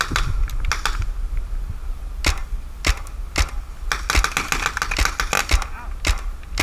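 Tippmann A-5 paintball marker firing: sharp pops in rapid strings of several shots, with short pauses between strings.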